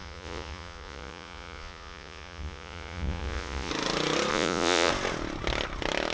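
Trials motorcycle engine running at low revs, then revved harder and louder from about three and a half seconds in, its pitch rising and falling.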